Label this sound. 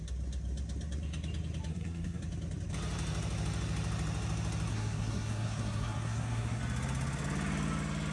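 car engine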